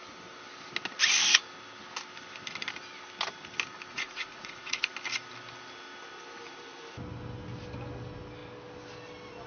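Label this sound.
electric screwdriver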